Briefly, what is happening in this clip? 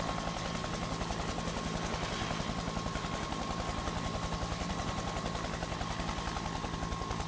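Helicopter in flight: rotor blades beating fast and evenly, with a steady high whine. It is a helicopter sound track laid on by the broadcaster over the aerial pictures.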